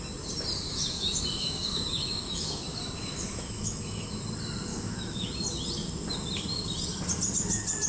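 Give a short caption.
Birds chirping and calling over a steady high-pitched whine, with a few sharp clicks from small plastic parts being handled.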